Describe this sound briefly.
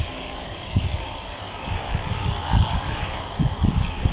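Electric pet hair clipper buzzing steadily as it shaves a dog's belly fur.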